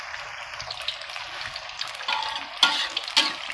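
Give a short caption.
Battered cassava strips deep-frying in a wok of hot oil: a steady crackling sizzle.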